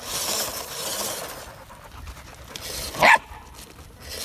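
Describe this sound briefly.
A small terrier panting hard, in stretches broken by short pauses.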